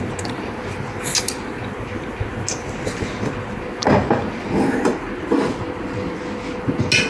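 Hands handling laptop parts and tools on a repair bench: a few sharp clicks and knocks of hard parts being moved, set down and picked up. The loudest comes about three and a half seconds in and another near the end, over a faint steady hum.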